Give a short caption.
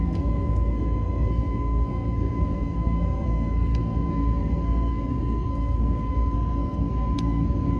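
Airliner engine noise heard inside the cabin during the climb after takeoff: a steady low rumble with a constant high-pitched whine over it.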